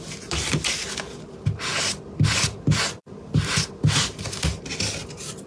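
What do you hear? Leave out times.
Hands rubbing and pressing a tissue-covered wooden star ornament on a kraft-paper work surface.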